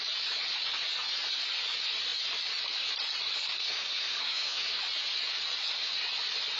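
Steady, even hiss of water splashing from the bubbler jets of a backyard fountain pond, heard through a security camera's microphone.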